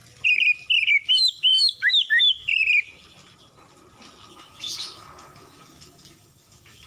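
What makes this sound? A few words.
magpie-robin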